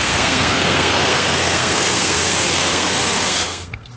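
Pressure washer jet rinsing soap off a car's paintwork: a steady hiss of spray that cuts off sharply near the end.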